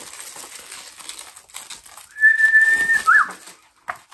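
Plastic sleeve rustling and crinkling as a notepad is worked out of it, then a loud clear whistle held on one note for about a second, ending in a quick dip and rise in pitch.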